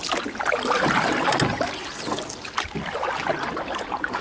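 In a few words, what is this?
water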